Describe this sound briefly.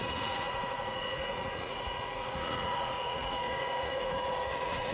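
Celestron Origin smart telescope mount's motors slewing, loud.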